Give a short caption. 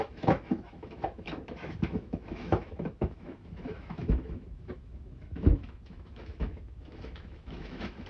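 A cardboard shipping box being opened by hand: tape and flaps crackling and scraping.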